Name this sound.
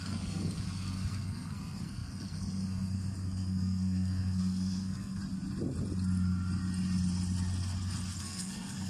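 combine harvester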